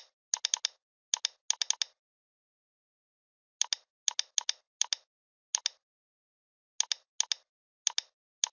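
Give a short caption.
Computer mouse clicking in short runs of one to four crisp clicks.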